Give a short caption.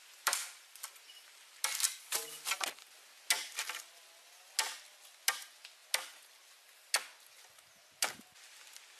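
Machete blade chopping into bamboo poles, trimming and pointing the ends of bamboo stakes.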